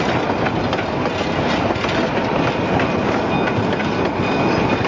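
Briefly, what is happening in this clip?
Narrow-gauge K-36 steam locomotive rolling slowly through a rail yard, heard from on board: a steady rumble of running gear and wheels on rail.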